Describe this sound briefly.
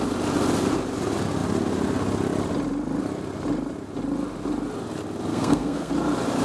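Honda TRX350 Fourtrax ATV's single-cylinder four-stroke engine running under varying throttle while driving through mud puddles, easing off briefly a couple of times. Water splashes up around the front wheels.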